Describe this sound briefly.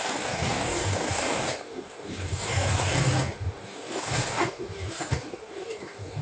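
Industrial sewing machine stitching in three short runs, with the fabric rustling as it is fed under the presser foot.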